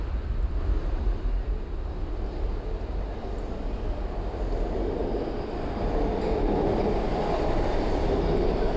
Washington DC, Farragut North Metro Station, Waiting
USA, Virginia, Washington DC, Metro, Train, Binaural
Washington, DC, USA, 16 November 2011